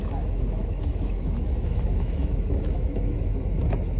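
Bus in motion, heard from inside the passenger deck: a steady low engine rumble and road noise, with two light clicks near the end.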